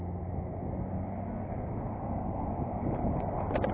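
BMX bike rolling fast over asphalt: tyre rush and wind buffeting the camera mic, growing louder, with a low steady hum of a nearby vehicle engine in the first half. A brief clatter of sharp clicks near the end as the wheels roll up onto the concrete sidewalk.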